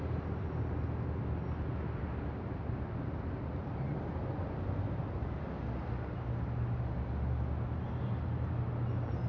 afternoon traffic at frankfurt city near the fair
soundmap d - social ambiences and topographic field recordings
Frankfurt, Germany